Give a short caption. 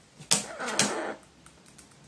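Pet crow taking food from metal tweezers: its beak clicks sharply on the tweezers a few times, mixed with short throaty calls in three brief bouts.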